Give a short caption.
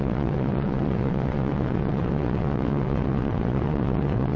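Falcon 9 rocket's nine first-stage Merlin engines firing during the climb just after liftoff.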